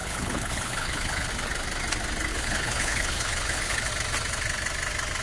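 Isuzu Trooper's engine idling steadily.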